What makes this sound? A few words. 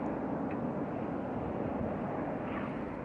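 airplane engine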